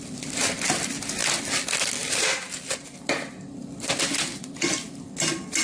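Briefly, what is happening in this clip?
Plastic cling film crinkling and crackling as it is pulled off the roll, stretched over a glass bowl and pressed down around the rim. There are irregular sharp crackles throughout.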